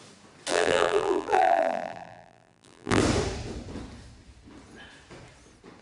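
Sparring scuffle in a knife-defence drill: a loud shout with movement on the gym mat, then a sudden heavy thud about three seconds in.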